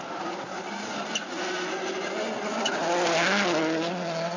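Rally car engine at high revs as the car approaches on a gravel stage and passes close by, loudest and rising briefly about three and a half seconds in.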